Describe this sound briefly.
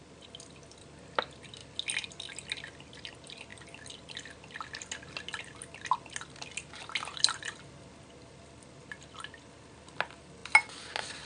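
Whisky trickling from a squeezed plastic pouch's spout into a cut-glass tumbler, in an irregular patter of drips.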